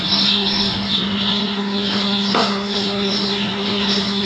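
Newly hatched chicks peeping continuously: rapid high peeps, each falling in pitch, several a second, over a steady low hum. One sharp click comes a little past halfway.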